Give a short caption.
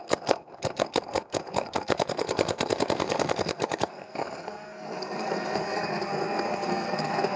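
Electropneumatic paintball marker (Dye DM11) firing: a few short strings of shots, a pause.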